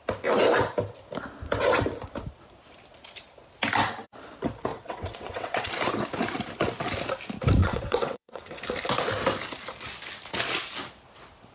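Trading card packaging being torn open and crinkled: several short rips and rustles, a sharp snap about three and a half seconds in, then a longer stretch of plastic crinkling with a dull thump partway through.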